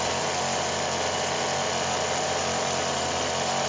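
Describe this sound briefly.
Small O&R 1 hp two-stroke engine of a 1958 Little Wonder hedge trimmer being started.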